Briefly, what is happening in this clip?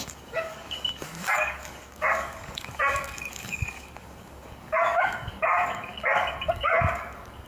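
Scent hound giving tongue on a hare's trail.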